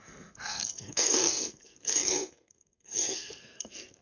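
Four loud, breathy mouth sounds from a person, each about half a second long, made over a clump of instant jjajang noodles held up on chopsticks.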